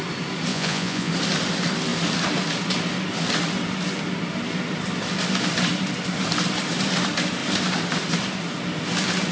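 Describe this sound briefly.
Central vacuum leaf-disposal system sucking cut tomato leaves out of a leaf cart through a large pipe: a steady rush of air over a constant low hum, with irregular rattling and rustling as bunches of leaves are drawn in.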